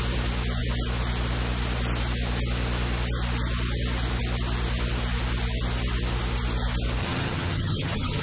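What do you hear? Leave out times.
Steady electrical hiss over a strong low mains hum, unchanging, with no other sound coming through.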